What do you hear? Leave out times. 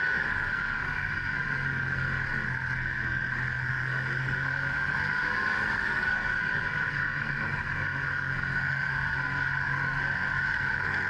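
Modified race car's V8 engine running hard at racing speed, heard from a camera mounted on the hood beside the air cleaner.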